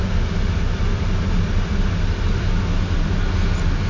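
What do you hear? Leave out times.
Steady low rumble of a London bus's engine and road noise, as heard riding inside the bus.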